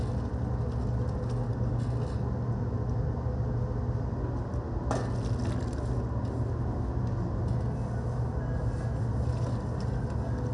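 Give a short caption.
Commercial kitchen noise: a loud, steady low hum of kitchen equipment.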